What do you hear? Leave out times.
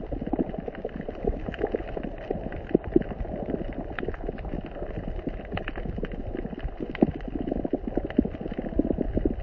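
Underwater reef sound.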